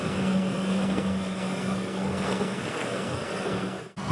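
Motorboat engine running with a steady drone over the rush of water and wind. The sound breaks off abruptly near the end.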